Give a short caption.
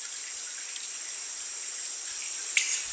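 Steady high-pitched insect chorus, with two brief taps.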